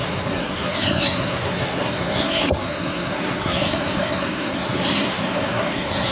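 Shallow stream water running over rocks, a steady rushing hiss, with short high bird chirps about once a second and a single sharp click a little before halfway.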